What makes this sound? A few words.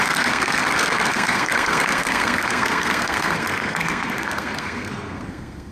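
audience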